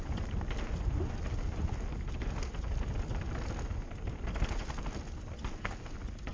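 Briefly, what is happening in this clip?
Mountain bike descending a dirt and loose-stone singletrack, heard from a camera mounted on the rider: constant wind rumble on the microphone, tyres running over dirt and stones, and frequent rattles and knocks from the bike over the bumps.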